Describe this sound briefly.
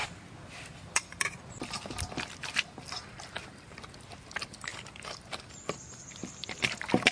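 Wet squelching and slapping as hands rub marinade into a whole raw chicken in a stainless steel bowl, in short irregular smacks.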